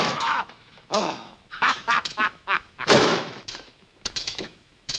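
Cream pies splatting on faces in a slapstick pie fight. The loudest splat comes at the start and another about three seconds in, with a quick run of short cries between them.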